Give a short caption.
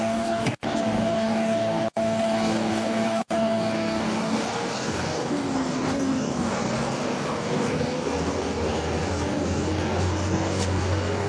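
Heavy diesel engine of a Sinotruk Howo 6x4 dump truck running and revving, its pitch rising and falling several times.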